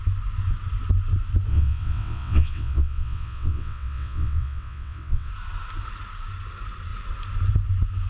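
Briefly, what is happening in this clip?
A boat's engine running steadily with a low rumble, with scattered knocks and wet slaps as fish are handled in the wet fish hold.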